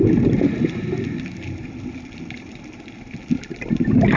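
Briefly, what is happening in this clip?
Scuba breathing through a regulator heard underwater.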